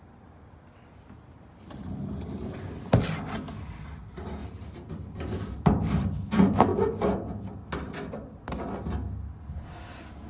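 Rubbing and handling noise with several sharp knocks as a phone is moved close along and against a Piper PA-28-140 wing's aluminium skin, starting about one and a half seconds in.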